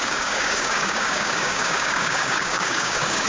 Pačkėnai, Lithuania, at beaver dam
river Viesa. beaver dam.